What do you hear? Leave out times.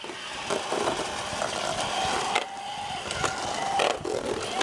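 Small battery-driven motor of an infrared remote-controlled Beyblade top (IR Control Galaxy Pegasus) running as it spins in a plastic stadium, a steady whir, with voices over it.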